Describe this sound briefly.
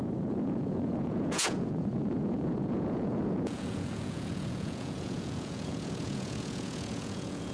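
MD 530F helicopter's engine and rotor noise, with three sharp bangs of weapons fire.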